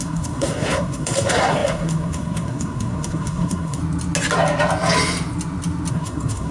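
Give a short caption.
Steady clock-like ticking over a low hum, with a few clinks and scrapes of a frying pan and utensil as cooked scallops and chorizo are tipped into a serving bowl.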